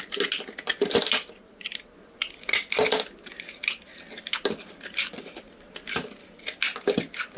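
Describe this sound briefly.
Snap-off utility knife blade shaving thin flakes off a dry bar of soap.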